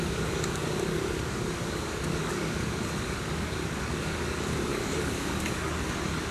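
Steady low engine hum, with no clear starts or stops.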